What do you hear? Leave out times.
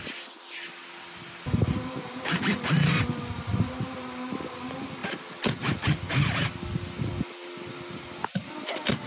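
Metal clinking and clicking from hand tools and machine parts being worked on, in scattered single knocks and short runs of rapid clicks, over a steady low hum.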